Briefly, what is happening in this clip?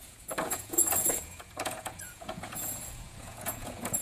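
An elephant playing with a rubber tyre hung from a wooden post: irregular knocks and scuffs as she pushes and kneels into it.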